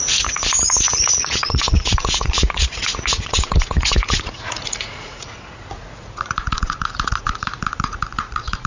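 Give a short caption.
Close-miked ASMR trigger sounds made by hand on a condenser microphone: fingers rubbing, scratching and tapping at its grille in quick runs of crackling clicks.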